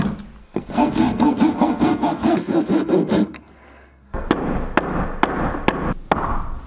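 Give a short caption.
Cordless drill driving screws into a wooden subfloor panel: a short burst.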